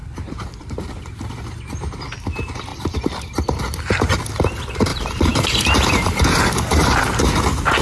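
Hoofbeats of a horse cantering under a rider on arena sand, growing louder as the horse comes nearer about halfway through.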